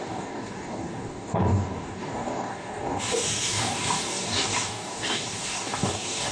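Diced zucchini and tomato frying in a steel pot on a gas stove: a sizzle with small crackles that grows much louder about three seconds in. A single sharp knock sounds about one and a half seconds in.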